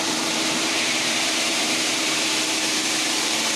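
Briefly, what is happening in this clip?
Radial-arm stone polishing machine running, its spinning abrasive head grinding across a wet stone slab: a steady hiss over a motor hum, the hiss thinning briefly a few times as the head is moved.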